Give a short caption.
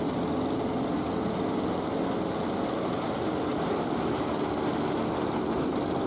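Engines of wooden fishing boats running steadily, a pitched drone over a continuous hiss.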